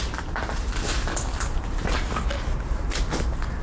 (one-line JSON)
{"title": "abandoned container terminal, Berlin - short walk, ambience", "date": "2013-01-05 12:50:00", "description": "short walk on a former container termina area. the place seems abandoned, rotten buildings, lots of debris and waste, somes traces of past usage. but it's weekend, so things may be different on a workday.\n(SD702, DPA4060)", "latitude": "52.52", "longitude": "13.47", "altitude": "44", "timezone": "Europe/Berlin"}